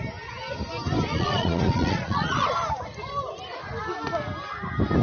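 Children's voices talking and calling out over one another, over a low rumble of footsteps and handling noise from a phone carried while walking.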